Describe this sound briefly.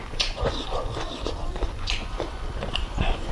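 Close-up eating sounds of a person chewing rice and pork curry eaten by hand.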